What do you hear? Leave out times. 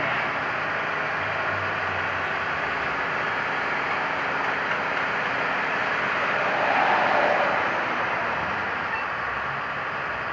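Steady drone of running diesel engines from heavy equipment.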